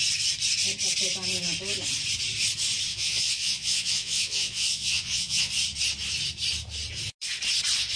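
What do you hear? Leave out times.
Large metal kadhai (wok) being scrubbed by hand with water, a steady run of quick, repeated scraping strokes against the metal as it is scoured clean.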